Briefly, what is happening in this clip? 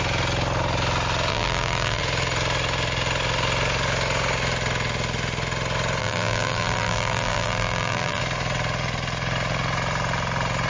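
A small engine running steadily.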